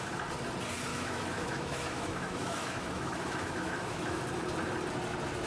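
Portable drum concrete mixer running, its engine going steadily.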